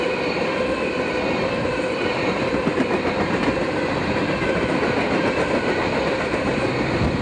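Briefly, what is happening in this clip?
Freight train's hopper and tank cars rolling past close by, steel wheels on the rails with a steady tone running through the noise.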